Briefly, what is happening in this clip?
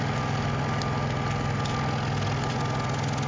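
Semi truck's diesel engine idling steadily, left running to heat the exhaust pipe.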